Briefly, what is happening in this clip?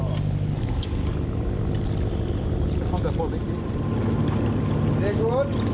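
Fishing cutter's engine running steadily, a low drone, with faint voices over it.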